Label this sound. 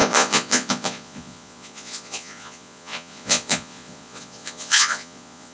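spoon stirring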